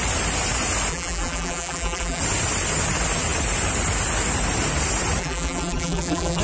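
Simulated earthquake effect on a studio tram ride: a loud, steady rumble with hiss, without separate crashes.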